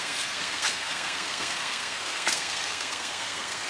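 Märklin model trains rolling along the layout's track: a steady rushing hum, with two sharp clicks about a second in and about two and a half seconds in.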